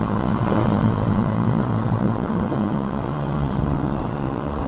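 Class 37 diesel locomotive's English Electric engine idling, a steady low hum that eases after about two and a half seconds, over outdoor background noise.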